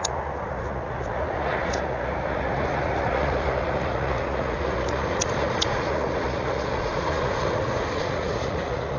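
Jet noise from a Boeing 717's two rear-mounted Rolls-Royce BR715 turbofans on landing approach with gear down. The steady rushing noise swells as the jet comes close and eases near the end, with a few sharp clicks.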